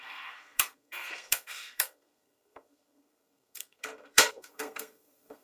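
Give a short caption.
Small magnetic balls snapping together in sharp, irregular clicks as they are placed. There are several stretches of dense rattling as a cluster of balls is rolled and shaped between the fingers.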